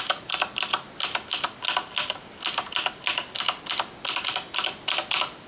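Typing on a Corsair K70 full-size mechanical keyboard with clicky Cherry MX Blue switches: a steady run of sharp keystroke clicks, about four or five a second. The board is held up off the table, not resting on a desk.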